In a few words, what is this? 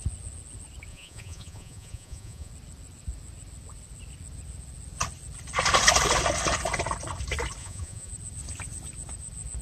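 fish splash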